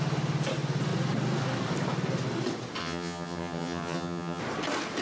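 A vehicle engine running with a low, fast-pulsing hum that fades after about two and a half seconds, then background noise broken by several sharp clicks and knocks.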